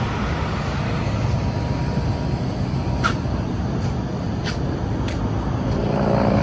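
Steady low rumble of traffic noise, with a couple of faint ticks midway.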